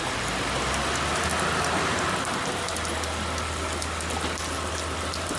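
Steady rain falling, with many sharp raindrop patters and drips close by. A low steady hum sits underneath from about half a second in.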